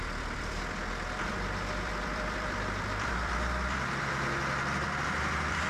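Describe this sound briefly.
A John Deere tractor's diesel engine running steadily.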